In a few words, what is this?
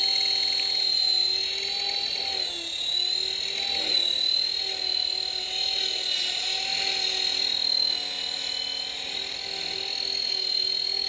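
RC helicopter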